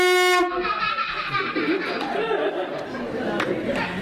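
A conch shell trumpet blown in one steady, loud blast that cuts off suddenly just under a second in, sounded as a Taíno-style call to the ancestors. Chatter from the people standing around follows.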